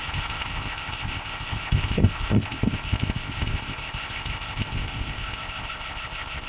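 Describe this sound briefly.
Rotax 582 two-stroke engine of a microlight trike running on the ground, with an irregular low rumble beneath its steady tone.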